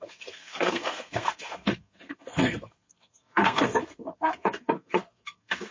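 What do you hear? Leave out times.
Pet-care items being handled and moved about on a shelf.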